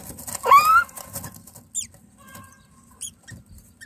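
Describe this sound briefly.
Common myna nestlings begging with rapid, thin, high-pitched cheeps while an adult myna feeds them at the nest.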